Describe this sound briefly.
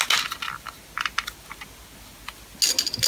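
Sharp plastic clicks and short rattling and rustling as an AA battery is fitted into the battery compartment of a Plarail toy train's motor car and the car is handled.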